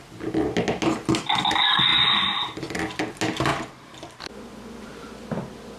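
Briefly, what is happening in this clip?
Plastic toy action figures clattering and knocking against a wooden table in a quick run of clicks and thumps.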